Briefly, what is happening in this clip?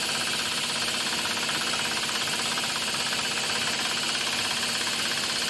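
Pneumatic impact wrench hammering steadily on a ball joint press screw, forcing out a seized original ball joint that has been heated to free it.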